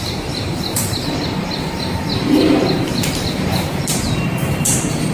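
A small bird chirping over and over, short high chirps about two or three a second. A few soft rustles and a low knock about halfway through come from handling nearby.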